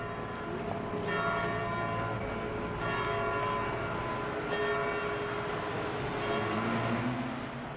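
Cathedral bells tolling, one slow stroke about every two seconds, each ringing on into the next.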